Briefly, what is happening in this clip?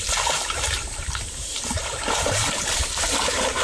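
Water splashing and sloshing around a person wading chest-deep in a river and groping under the surface with their hands, in irregular splashes with trickling water between them.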